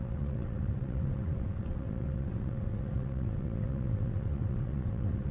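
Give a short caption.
Boeing 787-9 airliner's steady low rumble with a thin, steady whine above it, unchanging throughout.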